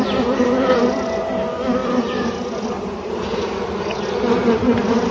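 Western honey bees buzzing over an opened hive frame: a faint, steady hum of many bees, with several pitches that waver slightly.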